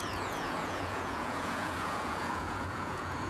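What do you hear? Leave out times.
Steady wind rush and road noise on a handlebar-mounted camera's microphone as a bicycle is ridden along a road, with car traffic alongside.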